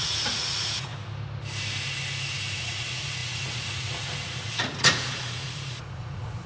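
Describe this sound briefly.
Tire-shop compressed air hissing in two long stretches.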